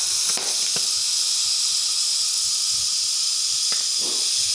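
Steady hiss of gas rushing from a tilt-valve balloon inflator into a foil Orbz balloon as it fills out toward full, with a few short clicks along the way.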